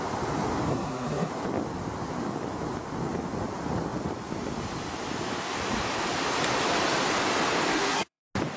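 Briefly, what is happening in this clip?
Fast, turbulent muddy floodwater rushing down a desert wadi in spate: a steady, loud rushing noise.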